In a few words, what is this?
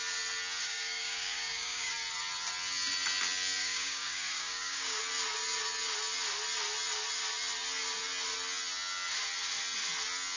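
electric shaver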